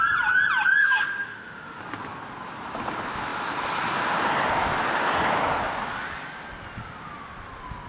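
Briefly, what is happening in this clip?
Police sirens wailing, several slow falling sweeps overlapping.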